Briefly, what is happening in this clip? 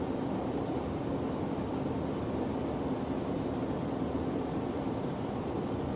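Steady drone of a KC-135 Stratotanker in flight, engine and airflow noise heard from inside the aircraft.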